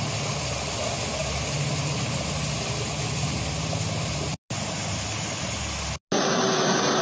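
Muddy floodwater rushing down a street in a steady torrent. The sound cuts out twice briefly, a little under four and a half seconds in and about five and a half seconds in, as the clip is skipped ahead. After the second skip it comes back louder.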